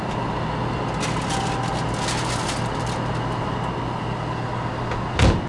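Tin foil crinkling and clicking as a pizza is slid onto a convection microwave oven's rack over a steady low hum. About five and a half seconds in, the oven door shuts with a loud thump.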